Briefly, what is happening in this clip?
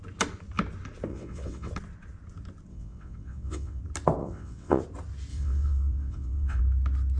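Scattered small clicks, taps and rustles from a hand screwdriver backing out the small screws that hold wiring to the Honda Motocompacto's plastic storage box, and from hands moving the wires.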